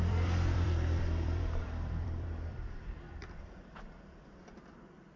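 A motor vehicle passing on the road, its low engine hum and tyre noise loudest at first and fading away by about two and a half seconds in. A few faint clicks follow near the end.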